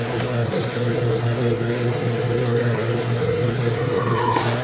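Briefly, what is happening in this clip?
A steady room hum.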